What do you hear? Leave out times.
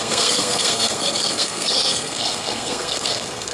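Radio-controlled rock crawler's electric motor and gear drivetrain whirring on and off as it creeps over rocks, with tyres scraping and scattered sharp clicks and knocks against stone.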